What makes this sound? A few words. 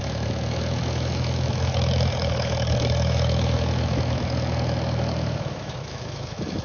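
tractor engine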